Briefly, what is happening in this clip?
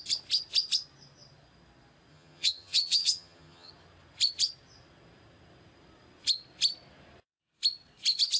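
Female brown-throated sunbird (kolibri kelapa) calling.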